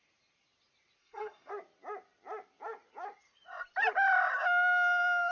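Rooster crowing at dawn: a quick run of about seven clucking notes, then one long, loud crow held at a steady pitch about four seconds in.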